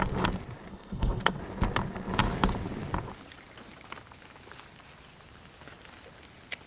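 Paper and kindling crackling and rustling as a campfire is lit: a dense run of crackles for about three seconds, then only scattered crackles.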